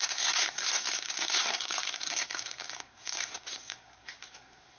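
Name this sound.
card pack wrapper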